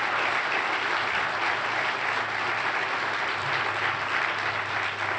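Large audience applauding steadily, the clapping easing off slightly near the end.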